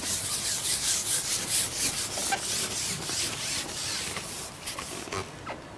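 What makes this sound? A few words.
rubbing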